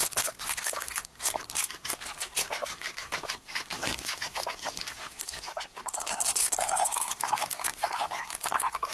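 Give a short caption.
Two guinea pigs chewing crisp lettuce right at the microphone, heard as rapid, irregular crunching clicks.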